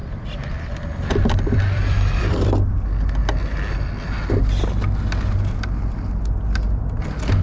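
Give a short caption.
Vanquish VS4-10 Phoenix RC rock crawler's electric motor and drivetrain running with a low whir that comes and goes with the throttle, while its tires and chassis click, knock and scrape over rock.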